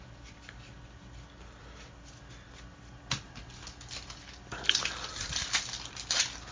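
A foil wrapper of a Donruss football card pack crinkling and tearing as it is pulled open by hand, in a run of crackly rustles from about four and a half seconds in, after a single tap midway.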